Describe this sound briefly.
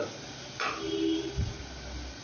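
Metal spoon stirring and scraping carrots and potatoes in the aluminium pot of a pressure cooker, over the steady sizzle of the vegetables frying in a little oil with panch phoron. The scrapes come in irregular clusters, with quieter stretches of sizzle between them.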